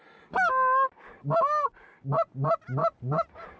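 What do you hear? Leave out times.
Hand-blown Canada goose call, sounding a run of loud honks and quicker short clucks, the longer honks breaking sharply in pitch, to call in a flock of Canada geese.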